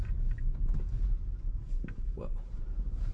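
Steady low road and tyre rumble heard inside the cabin of a Tesla Model Y, an electric car with no engine sound, as it drives along a wet city street.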